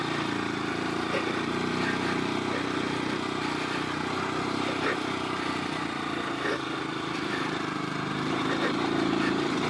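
Royal Enfield Himalayan's air-cooled single-cylinder engine, fitted with a Tec camshaft, pulling the bike up a steep dirt climb. It runs steadily, then gets louder near the end with a brief strong surge as the throttle opens.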